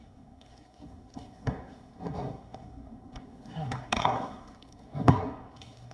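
A paper shredder's metal cutter assembly and its small plastic pieces being handled on a desk: a few scattered clatters and clinks, the loudest a sharp knock a little past four and a half seconds in.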